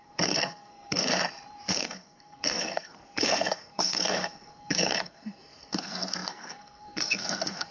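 A prospecting pick striking into stony red soil, a steady run of about ten blows a little more than one a second, digging down to a metal detector's target.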